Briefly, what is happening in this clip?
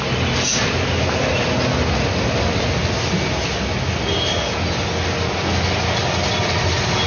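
Steady low rumble of motor-vehicle engines and traffic. A few sharp clicks and knocks come from a plastic motorcycle instrument cluster being handled and taken apart.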